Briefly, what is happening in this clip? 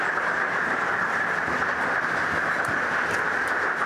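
Hail and heavy rain pelting down in a dense, steady clatter.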